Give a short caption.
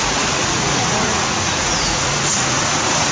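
Steady outdoor background hiss.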